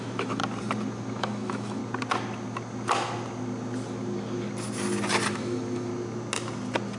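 Light plastic clicks and taps as thin tinted plastic lenses are handled and set onto a 3D-printed gauge cluster housing, with a sharper click about three seconds in.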